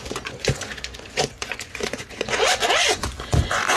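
Light clicks and scrapes of a vinyl zippered binder pouch being handled, a soft thud about three and a half seconds in as it is set on the table, then its zipper starting to be pulled open.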